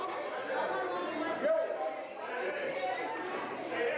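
Several people talking at once, overlapping conversation with no single voice standing out.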